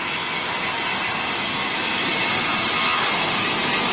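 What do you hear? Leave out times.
Southwest Boeing 737 jet engines spooling up for takeoff.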